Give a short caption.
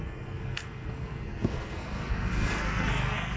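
Road traffic passing close by.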